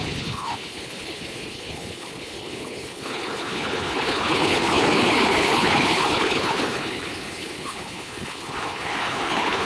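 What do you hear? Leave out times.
Ocean surf.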